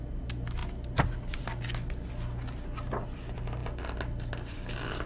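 Rustling and clicking of a picture book being handled and its pages turned, with one sharp knock about a second in, over a steady low hum.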